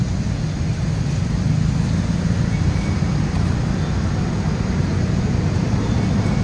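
Steady low rumble with an even hiss over it: outdoor background noise, with a couple of faint, brief high chirps.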